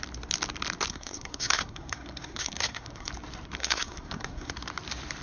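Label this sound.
plastic wrap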